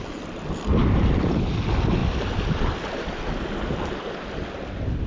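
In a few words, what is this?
wind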